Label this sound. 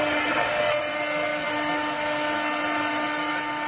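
CNC router spindle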